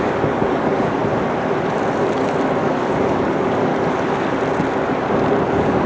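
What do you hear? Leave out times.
Steady sound of sea water and wind on the deck of a ship at sea, with a faint even hum from the vessel's machinery underneath.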